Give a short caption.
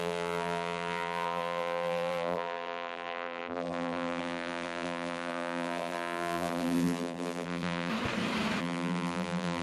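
Hill-climb race car engine at full throttle up the course, its pitch climbing in repeated sweeps through the gears.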